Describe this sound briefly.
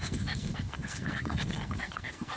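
English bulldog puppy panting close by, with many short clicks and rustles throughout.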